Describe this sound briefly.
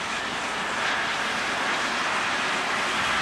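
Full-size suburban diesel railcar train running past: a steady rushing drone of engines and wheels on the rails, with a faint high whine.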